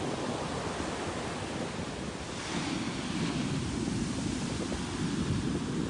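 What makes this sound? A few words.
ocean waves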